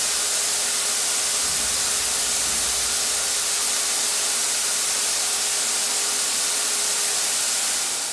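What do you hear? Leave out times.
Harbor Freight HVLP turbine paint sprayer running: a steady rush of air through the hose and spray gun over a constant hum from the turbine blower.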